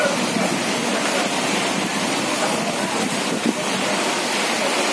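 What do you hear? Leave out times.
Heavy rain pouring down in a storm, a steady dense hiss of rain on roofs, awnings and street.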